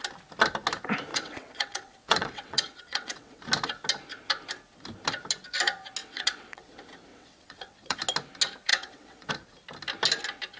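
Ratchet wrench clicking in quick bursts of strokes with short pauses, as the 12 mm lower alternator mounting bolt is tightened after the drive belt has been tensioned.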